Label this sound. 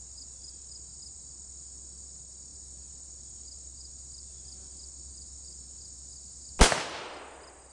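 pistol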